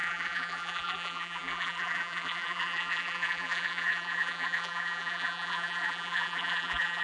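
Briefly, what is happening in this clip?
Model Class 47 diesel locomotive hauling a container train along a model railway: a steady running sound from the locomotive and wagons on the track, slowly rising and falling in pitch, with a few light ticks.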